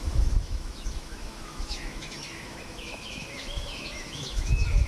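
Small birds chirping and singing, a run of short rising-and-falling notes repeating from about two seconds in, over outdoor background noise with two brief low rumbles, one near the start and one near the end.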